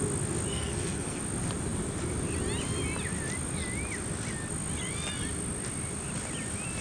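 Grassland nature ambience: a steady high-pitched insect drone, with a bird giving short rising and falling chirps from about one and a half seconds in until near the end, over a low steady rumble.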